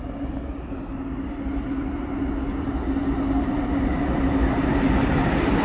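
Electric freight train of container wagons approaching on the track, its rumbling growing steadily louder; sharp clicks join in about four and a half seconds in as it draws near.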